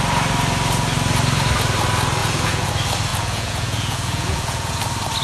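Crested porcupine chewing a leaf of greens: quick crunching bites, about four or five a second, over a steady low rumble.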